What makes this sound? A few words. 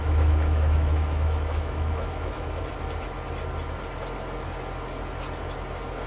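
marker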